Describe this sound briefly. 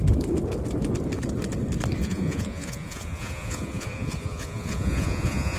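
A motor vehicle engine running, with a low rumbling noise.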